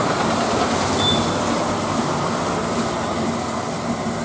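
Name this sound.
potter's wheel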